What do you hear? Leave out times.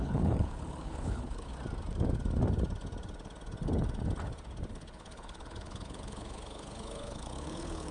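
LPG-fuelled engine of a 1992 Kalmar GC4.5-500 forklift running as the truck drives and manoeuvres, a steady low drone.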